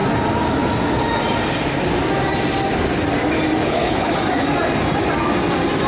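Steady interior ambience of a shopping mall concourse: a continuous low rumble with faint distant voices.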